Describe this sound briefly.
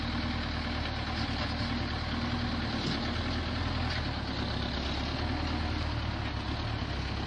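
A machine engine running steadily.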